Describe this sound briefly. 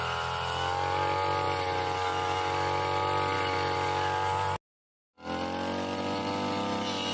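Backpack brush cutter engine running at high revs, its pitch rising and falling as the circular saw-toothed blade cuts through grass.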